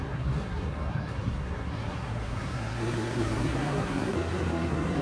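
Motor traffic noise: road vehicles running nearby, a steady rumble, with a steady engine drone coming in about three seconds in.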